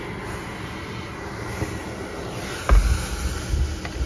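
Handheld steamer hissing steadily. About three seconds in there is a sharp knock, then low bumps as the comic book is handled.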